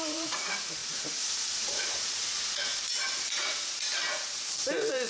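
Mushrooms, onions, celery and garlic sizzling steadily as they sauté in a pan on the stove, with a utensil stirring them.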